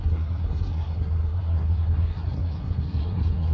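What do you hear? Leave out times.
Distant CSX freight train's diesel locomotives approaching, a steady low rumble, with small birds chirping over it.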